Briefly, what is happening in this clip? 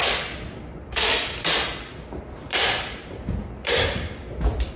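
Staple guns firing over and over as a white paper covering is fastened along the edges of a wooden panel.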